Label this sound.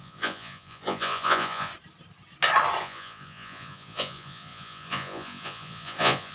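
spoon in pot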